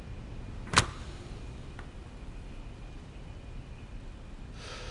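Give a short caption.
Sound-design ambience.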